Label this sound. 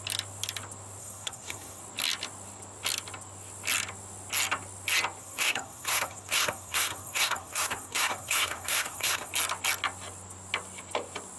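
ratchet wrench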